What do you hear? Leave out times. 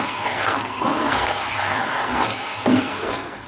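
Spatula stirring raw chicken pieces into thick onion-tomato masala in a metal kadai.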